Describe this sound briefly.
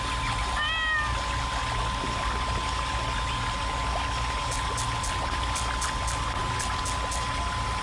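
A miniature water pump running steadily with a thin whine while a thin stream of water pours from its hose into a small plastic pond.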